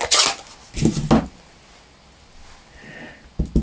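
Paper and stamping tools handled on a desk. There is a sharp click, then two short rustles with a knock, a quiet stretch, and a quick run of small taps near the end.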